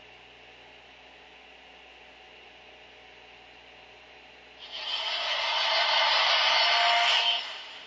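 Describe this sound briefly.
Audio of a streamed video starting to play through a smartphone's small speaker: steady hum and hiss.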